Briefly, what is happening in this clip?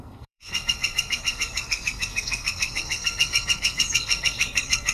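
Northern flicker giving its long call.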